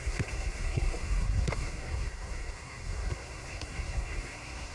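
Football being kicked: two sharp thuds about half a second and one and a half seconds in, the second the louder, with a fainter knock near four seconds. Under them is a low rumble and a steady hum.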